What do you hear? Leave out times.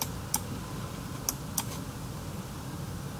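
Irregular clicking of a computer keyboard and mouse, dozens of short clicks at an uneven pace, over a steady low hum.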